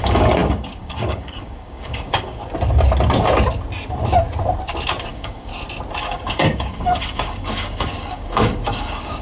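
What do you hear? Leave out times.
Hand tools on metal while undoing the rear axle mountings under a car: scattered metallic clicks and knocks with the odd clatter, and a handful of sharper clanks spread through.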